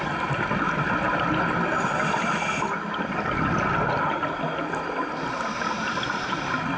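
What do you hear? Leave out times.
Scuba diver's regulator breathing, heard underwater.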